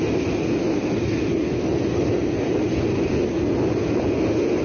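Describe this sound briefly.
Wind and road noise rushing over the microphone while riding a bicycle on pavement as it gathers speed.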